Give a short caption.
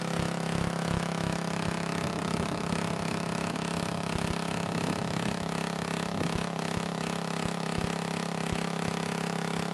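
Homelite tiller's small engine running loud through a custom exhaust pipe while the tiller works the soil.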